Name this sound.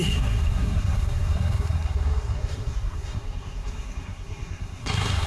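motorcycle horn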